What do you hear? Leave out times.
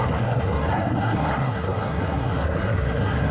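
Vekoma junior roller coaster train running along its steel track with a steady rumble.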